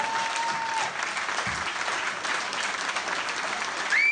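Audience applauding after the piece, with a drawn-out cheer in the first second and a short rising whistle near the end.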